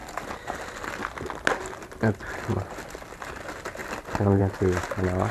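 Plastic packaging crinkling and rustling as it is handled, with scattered clicks, while a drone's foam-and-bag packaging is being opened. A man's voice murmurs briefly in the middle and again near the end.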